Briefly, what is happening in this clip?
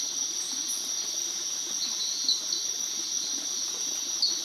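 Night chorus of rainforest insects, a steady high-pitched trilling of crickets and katydids.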